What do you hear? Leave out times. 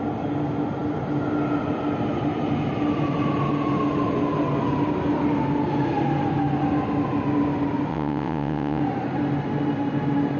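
Electric metro train pulling in along the platform and slowing to a stop, its running noise growing louder as it comes alongside. A whine falls steadily in pitch as it slows, over a constant low hum.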